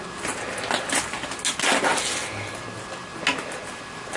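Packaging of a DVD box set being handled: a few faint, scattered clicks and rustles, the loudest just under two seconds in.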